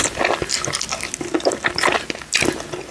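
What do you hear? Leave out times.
Close-miked chewing and biting of sauce-glazed chicken wings: wet mouth sounds and many sharp crackles as the meat is bitten and pulled from the bone.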